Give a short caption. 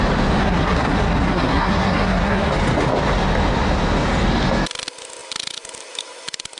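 Electric miter saw running with a steady high whine.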